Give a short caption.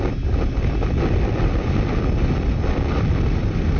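Racing snowmobile running flat out on lake ice: a steady, loud rush of engine and track noise mixed with wind on the microphone.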